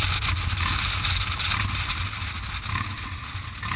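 Motorcycle engine and wind noise on the move, a loud, steady low rumble.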